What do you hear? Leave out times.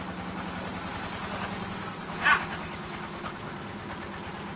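An engine idling steadily.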